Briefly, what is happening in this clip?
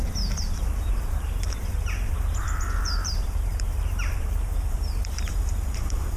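Small birds chirping in quick high notes throughout.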